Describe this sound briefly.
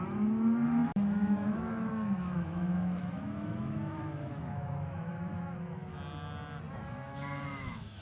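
A herd of penned cattle bawling and mooing, many overlapping calls one after another throughout.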